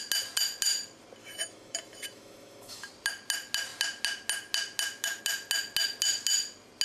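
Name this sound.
hammer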